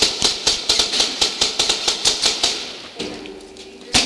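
Airsoft gunfire: a dense, uneven string of sharp cracks several a second, with BBs striking plywood walls, stopping about three seconds in. One loud crack comes near the end.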